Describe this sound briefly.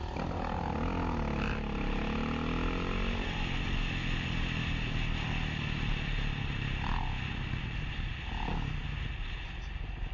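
Dirt bike engines revving, their pitch rising and falling over and over, over a continuous engine noise.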